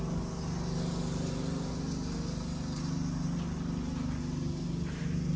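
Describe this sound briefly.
A dump truck's diesel engine running steadily, a constant low hum.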